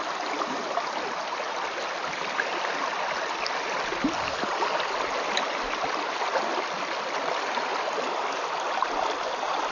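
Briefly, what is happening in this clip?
Shallow river water flowing over riffles: a steady, even rush.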